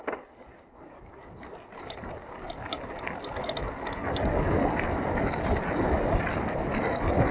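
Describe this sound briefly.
Mountain bike descending a dirt track.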